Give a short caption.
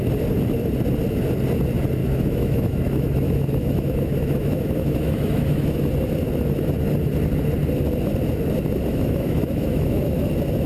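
Mid-year Porsche 911 cruising at highway speed.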